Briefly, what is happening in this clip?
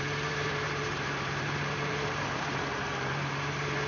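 Snowmobile engine running steadily while riding.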